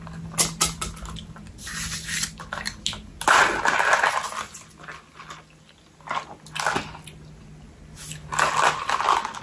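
Sipping an iced drink through a plastic straw: several short sucking and slurping sounds, with a sharp click about three seconds in.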